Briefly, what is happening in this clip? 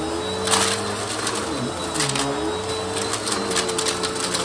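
Bagless upright vacuum cleaner running on a shag rug: a steady motor whine, with a lower airflow tone that rises and falls with each push and pull stroke. Occasional sharp clicks and crunches come from debris being sucked up through the machine.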